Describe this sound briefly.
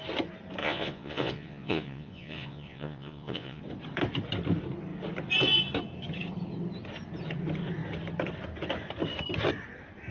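Adhesive being brushed and rubbed onto a deep freezer's foam inner wall and copper cooling pipes.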